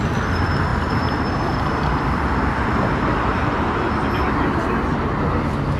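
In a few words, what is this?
traffic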